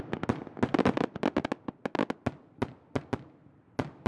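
Aerial fireworks bursting overhead: a rapid, irregular string of sharp bangs and cracks, dense through the first couple of seconds and then thinning to scattered single reports.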